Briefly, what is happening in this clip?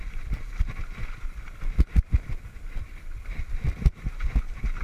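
Mountain bike ridden fast over rough dirt singletrack: low wind rumble on the microphone and a steady hiss, with frequent sharp knocks and rattles as the bike hits bumps and roots.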